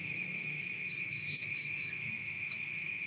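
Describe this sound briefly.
Night insects, crickets among them, in a steady high-pitched drone.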